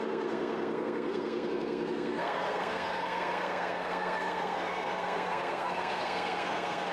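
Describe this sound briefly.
Simulated diesel truck engine sound from the sound units of 1/14 scale RC model trucks, running steadily.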